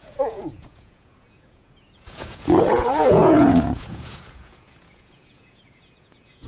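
A lion gives a short falling growl, then about two seconds later a loud, harsh snarling growl lasting nearly two seconds.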